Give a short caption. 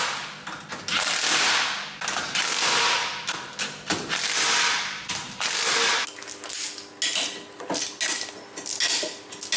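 Ratchet wrench clicking in repeated strokes as the bolts of a torque plate are tightened down before cylinder honing.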